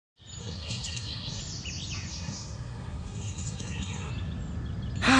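Outdoor ambience with small birds chirping and twittering. Near the end comes a loud, short swoop that falls in pitch.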